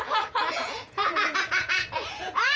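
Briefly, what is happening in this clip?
Young girls laughing hard in rapid, high-pitched peals of giggling and belly laughter.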